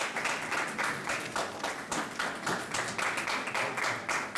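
Audience applause: many people clapping their hands at once, a dense, even patter of claps.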